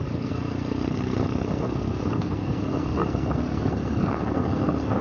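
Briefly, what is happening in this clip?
Steady engine and road noise from travelling close behind a mountain bus.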